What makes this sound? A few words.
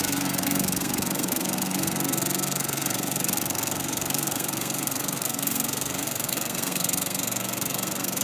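lawn mower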